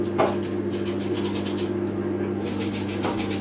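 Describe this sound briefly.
Metal tools knocking on a steel workbench a few times.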